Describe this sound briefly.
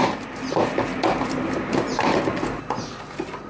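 A spoon stirring a wet henna mixture in a plastic tub.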